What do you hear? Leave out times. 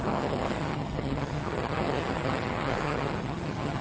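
Wind rushing and buffeting over the microphone during a tandem skydive descent.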